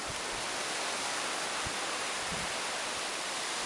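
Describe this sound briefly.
Steady rush of sea surf breaking on a sandy beach. Wind on the microphone adds a few short, low thumps.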